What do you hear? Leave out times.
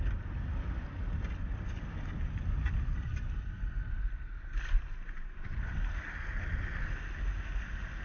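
Steady low rumble of water and wind around a small boat, with scattered sharp knocks and clicks as a crab drop net and its rope are hauled aboard and the catch is handled.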